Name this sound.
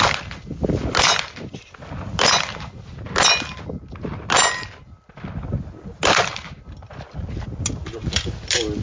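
pistol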